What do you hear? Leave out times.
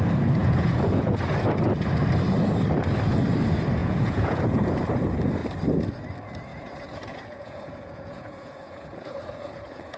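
Sur-Ron Light Bee X electric dirt bike being ridden over dirt.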